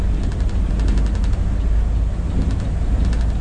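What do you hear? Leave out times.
Volvo B9R multi-axle coach under way, heard from inside the cabin: a steady low rumble of engine and road noise.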